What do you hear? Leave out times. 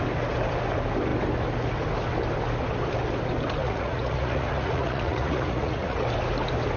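Steady churning and burbling of water stirred up by a dock's de-icing bubblers, with a steady low hum underneath.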